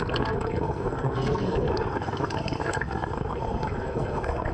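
Underwater sound at the seabed: a steady watery rush with many small clicks and crackles scattered through it.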